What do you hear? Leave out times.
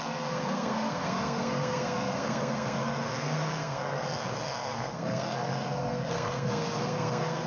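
Demolition derby cars' engines running and revving in a mud pit. Several engines are heard at once, their pitch climbing and falling over and over as they accelerate and back off.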